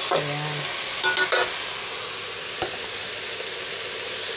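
Chicken pieces sizzling as they are sautéed in an aluminium pot, stirred with a metal turner. The turner knocks against the pot in a quick run of three clanks about one and a half seconds in, and taps it once more lightly.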